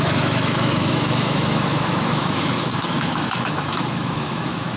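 A motor vehicle engine humming steadily in the background, loudest at the start and then fading away. About three seconds in comes a quick run of sharp crackles, and one more near the end, as young macaques paw and pull at a plastic bag.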